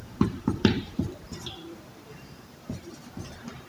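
Marker pen writing on a whiteboard: a few short strokes and taps in the first second or so, then only faint scattered scratches.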